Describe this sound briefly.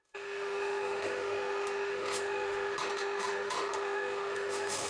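A steady hum runs under scattered clinks and knocks of metal kitchenware, breaking off briefly a few times.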